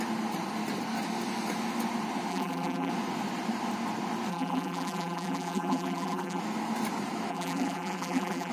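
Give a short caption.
Excavator-mounted vibratory pile hammer and the excavator's diesel engine running steadily, driving a steel pipe pile into sand.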